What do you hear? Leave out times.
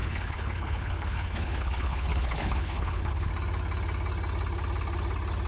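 Ford 555A loader backhoe's 3.3-litre three-cylinder diesel engine running.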